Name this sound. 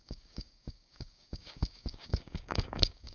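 handling noise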